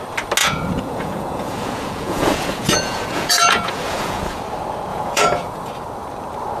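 Metal objects knocking and clinking together: a handful of irregular sharp knocks, a quick cluster of clinks about three and a half seconds in, several of them ringing briefly.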